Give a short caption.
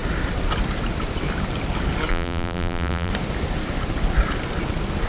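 Steady rush of water with small splashes and drips as a wet fishing net is hauled in by hand.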